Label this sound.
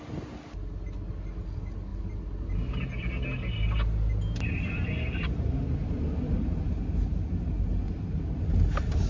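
car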